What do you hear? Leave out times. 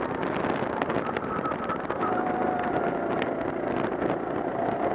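Go-kart engine running under throttle, heard onboard, its pitch slowly rising and falling as the kart is driven round the track, over a steady rush of wind and road noise.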